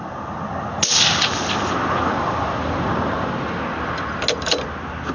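A single shot from a suppressed CZ .17 HMR bolt-action rifle about a second in, a sharp crack with a brief ring-off, then two quick metallic clicks of the bolt being worked a few seconds later. Under it, a broad rushing noise swells and fades.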